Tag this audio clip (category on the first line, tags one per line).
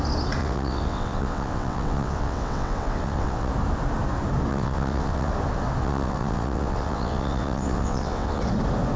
Soundscapes > Nature
alice-holt-forest
sound-installation
artistic-intervention
modified-soundscape
weather-data
field-recording
Dendrophone
nature
raspberry-pi
phenological-recording
soundscape
data-to-sound
natural-soundscape